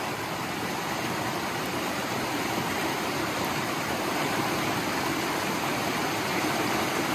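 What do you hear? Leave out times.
Shallow creek water rushing steadily over rocks around a plastic gold pan held in the current, growing slightly louder as it goes.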